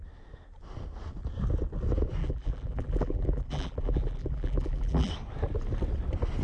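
Norco Range enduro mountain bike clattering down a rough, rooty dirt trail at speed: a rapid, irregular rattle of tyres, chain and frame over roots, with wind rumbling on the camera microphone. It grows louder about a second in as the bike picks up speed.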